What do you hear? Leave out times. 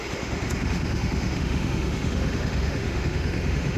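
Steady low rumble of vehicle engines running as cars board a ferry ramp.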